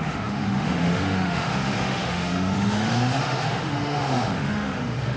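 Several front-wheel-drive demolition derby cars' engines running and revving at once, their pitches rising and falling as they rev.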